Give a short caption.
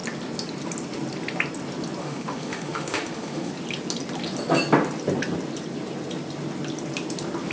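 A thin stream of water trickling from a kitchen faucet into a stainless-steel sink, with scattered drips and light ticks.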